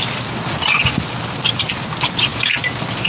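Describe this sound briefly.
Long-handled garden tool digging through a sweet potato bed, crackling and crunching through dry vines and soil.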